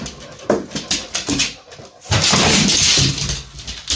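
Dogs moving about close up while being petted, claws ticking on a laminate floor. A loud rustling noise about halfway through lasts about a second.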